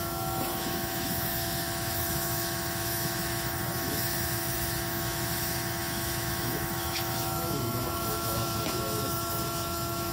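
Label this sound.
airbrush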